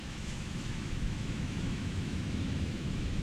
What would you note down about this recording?
Sound of the waves, Very hot weather, Chicken sounds from afar, Zoom H6 XY